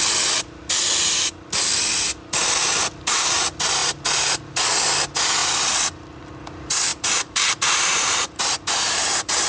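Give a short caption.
Handheld air-powered sandblasting gun blasting rust off a corroded, holed truck body panel down to bare metal.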